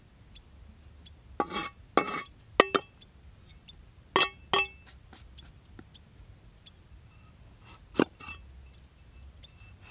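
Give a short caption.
Steel cleaver chopping lemongrass on a wooden chopping block.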